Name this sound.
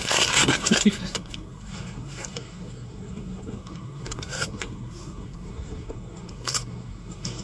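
plastic wrapper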